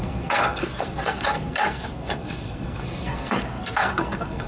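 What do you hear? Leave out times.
Engine cover with recoil pull-starter being fitted back over the flywheel of a Briggs and Stratton lawnmower engine: scattered clinks, knocks and rattles in several clusters as it is worked into place.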